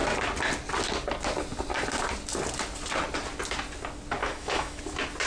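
Irregular small clicks and light rustling close to the microphone, with a faint steady hum underneath.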